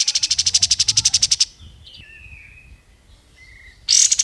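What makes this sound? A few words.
bulbul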